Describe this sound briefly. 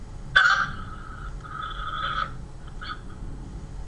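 Ghost box (spirit box) scanning through radio frequencies.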